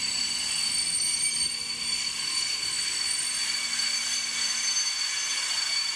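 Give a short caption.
Siemens Vectron electric locomotive hauling a freight train of flat wagons, approaching and growing steadily louder, with a steady high-pitched wheel squeal over the rumble.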